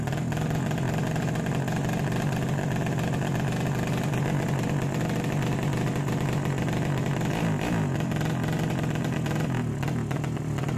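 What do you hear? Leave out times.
Tuned 200 cc underbone (bebek) drag-bike engine running stationary through an open aftermarket exhaust, idling steadily between sharp throttle blips.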